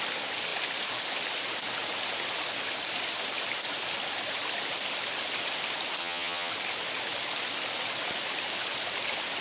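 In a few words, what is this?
waterfall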